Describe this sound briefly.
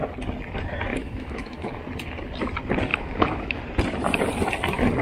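Mountain bike rolling down a rocky dirt singletrack: tyre noise over the ground with frequent clicks, knocks and rattles from the bike as it rides over roots and rocks.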